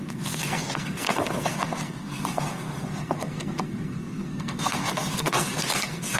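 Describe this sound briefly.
A paper instruction sheet and packaging being handled and unfolded.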